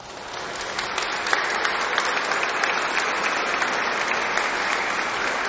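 Audience applause: clapping starts right away and builds within about a second into steady, dense applause.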